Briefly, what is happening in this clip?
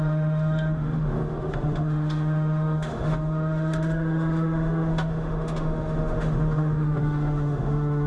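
Honda B20B four-cylinder engine heard from inside the cabin, pulling under load on a track straight.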